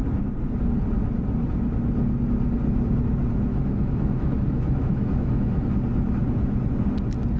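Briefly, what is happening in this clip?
Mitsubishi Fuso Aero Star (QKG-MP38FK) route bus running, heard from inside the cabin.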